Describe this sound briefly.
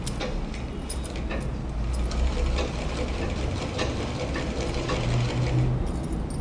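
Sewing machine running, stitching a binding strip onto a curved edge, with light clicks over a steady low hum.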